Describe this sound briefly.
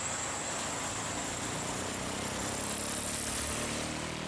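Heavy diesel trucks driving past one after another, engines running under load. For much of the time a loaded Hino 500 cargo truck's engine gives a loud, steady low drone.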